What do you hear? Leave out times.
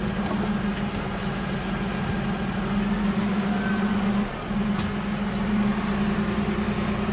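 Fendt tractor's diesel engine running steadily while its front loader works.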